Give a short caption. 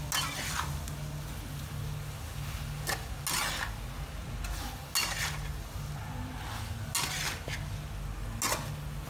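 Metal spatula scraping and clanking against a steel wok while stir-frying egg and gourd slices, over a steady low sizzle.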